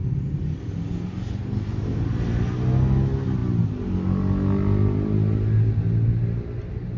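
A motor engine running close by, its pitch dipping and rising again about three and a half seconds in, then fading near the end.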